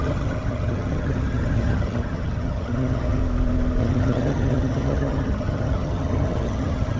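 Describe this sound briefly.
Motorcycle engine running at road speed under a heavy, steady low rumble.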